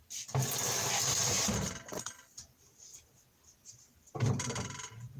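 Metal oven tray lined with aluminium foil scraping and rattling as it slides into the oven, ending in a sharp knock about one and a half seconds in. A shorter, quieter clatter comes near the end.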